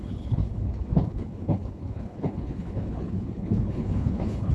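Electric multiple-unit (EMU) local train running, heard from aboard: a steady low rumble with the wheels clacking over rail joints every second or so.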